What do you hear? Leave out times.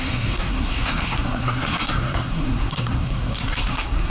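Typing on a computer keyboard: irregular, separate key taps as single characters in the code are selected and retyped, over a steady low hum.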